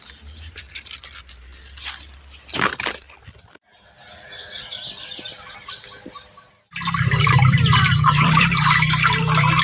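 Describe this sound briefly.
Fast water rushing down a concrete irrigation canal.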